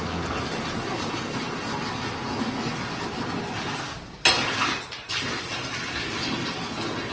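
Cowshed ambience with tethered cattle feeding at hay: a steady rustling, water-like noise. About four seconds in comes a sudden, louder rush of noise lasting under a second.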